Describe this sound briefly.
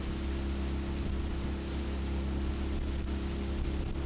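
Jon boat's motor running steadily under way at an even speed, over a continuous rush of wind and water.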